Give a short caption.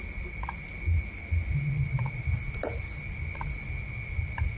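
Scattered clicks of a computer mouse.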